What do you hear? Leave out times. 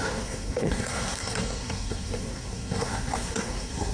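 Hands working raw cubed goose and pork with dry seasoning and cure in a plastic tub: soft, wet squishing and shuffling of the meat, with a few sharp clicks.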